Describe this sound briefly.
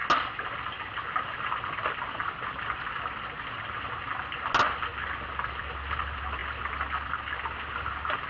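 Wood fire burning in a rocket stove with a steady rushing draft and crackling. A few sharp knocks stand out.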